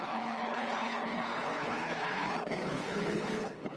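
Several racing sedans' engines revving on a dirt track, a few engine notes rising and falling over one another; near the end the sound drops suddenly to a quieter engine sound.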